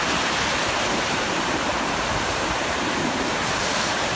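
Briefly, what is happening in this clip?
Ocean surf breaking and washing in steadily over the shallows.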